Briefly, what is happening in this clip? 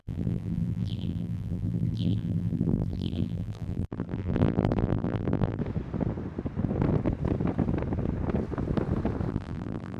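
Outdoor field sound cut between several shots: wind rushing on the microphone and vehicle noise.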